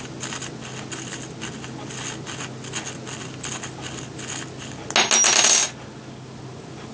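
4 mm drill bit turned by hand in the inlet holes of a LEGO pneumatic switch's plastic body, a faint repeated scratching as it shaves off drilling burrs. A little over four and a half seconds in, a loud metallic clatter lasting under a second.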